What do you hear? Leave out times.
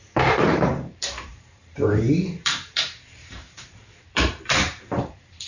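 Craps dice knocked along and thrown down a felt craps table, clattering against the rails, with a few sharp clicks and knocks.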